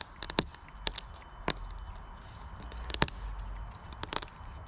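Brittle, cracked Box Chevy dashboard pad being snapped and picked apart by hand: a run of sharp, irregular snaps and clicks as old vinyl and foam pieces break off.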